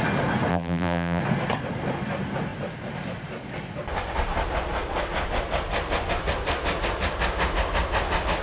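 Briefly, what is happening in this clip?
Wagons of a goods train rolling past, wheels clicking over the rail joints.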